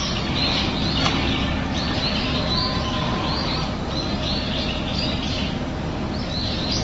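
Small birds chirping faintly, many short high calls scattered throughout, over steady low background noise.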